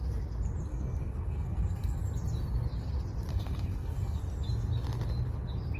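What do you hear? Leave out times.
Small birds chirping and singing in many quick, high calls, in bunches through most of the stretch, over a steady low rumble of background noise.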